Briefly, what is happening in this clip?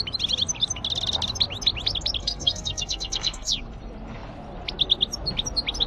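European goldfinch singing.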